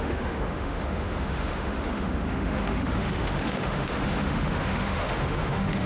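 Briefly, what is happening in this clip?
Sea water lapping along a rocky shore, with wind on the microphone.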